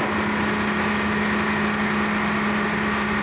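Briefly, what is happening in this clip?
Diesel-powered rubber-tired gantry crane running steadily, a constant engine hum with a steady whine over it, as it hoists a highway trailer with its grapple arms.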